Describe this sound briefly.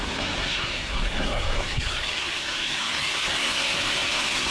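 Paint falling back down like rain: a steady spattering hiss with a few heavier splats.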